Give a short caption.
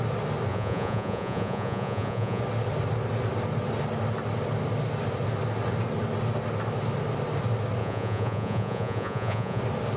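Drum coffee roaster running, its motor and blower making a steady mechanical drone with a constant hum.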